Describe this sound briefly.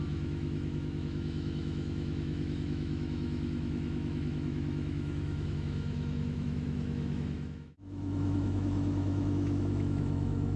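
Trackless MT6 tractor's engine running steadily while its front snowblower throws snow, a hum of steady tones.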